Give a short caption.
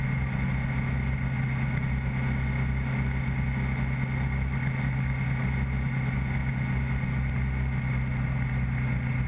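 The engine of the vehicle carrying the camera drones steadily at a slow, even cruise.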